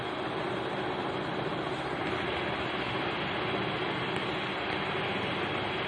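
Steady background noise, over which a metal spoon stirs dry flour in a glass bowl.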